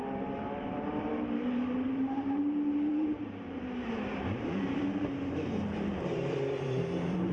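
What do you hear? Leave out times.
Several race-prepared hatchback race cars' engines revving hard around the circuit. Their pitch climbs and drops again and again as the drivers accelerate, change gear and lift for the bends, with more than one car heard at once as they pass.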